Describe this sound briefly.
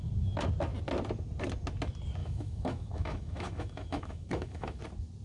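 Scattered clicks and knocks of plastic parts being handled: a wiring plug pushed into an LED light bar's connector and the Jeep Cherokee XJ's plastic factory bumper end cap fitted into place, over a low steady rumble.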